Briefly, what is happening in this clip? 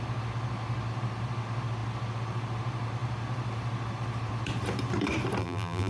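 Handling noises of a wire lead and a clear heat-shrink sleeve being slid over a small step-down converter.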